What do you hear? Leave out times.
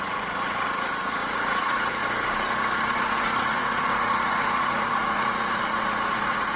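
Off-road go-kart engine running steadily as the kart is driven over a rough dirt trail.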